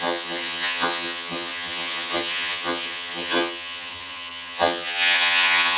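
A spatula stirring and scraping chopped beans and cabbage as they fry in a steel kadai, at about three strokes a second. The frying sizzle swells about four and a half seconds in, and a sharp metal knock comes near the end.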